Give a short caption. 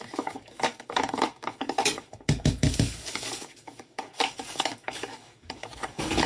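A fork scraping and knocking against a plastic tub as soft quark is scooped out into a bowl of flour, in several bursts of quick taps with short pauses between.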